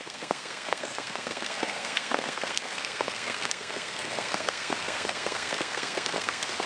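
Steady rain falling hard: an even hiss with many small ticks of individual drops.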